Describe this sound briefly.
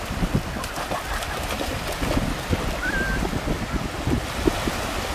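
Wind buffeting the microphone over small surf breaking at the water's edge, with a Vizsla splashing through the shallow waves.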